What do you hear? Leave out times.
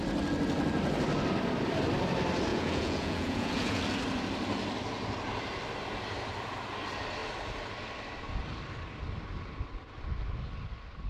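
Two Clyde-built EMD diesel-electric locomotives, GM10 and S303, with their two-stroke V16 engines working as they approach, pass and draw away with their carriages.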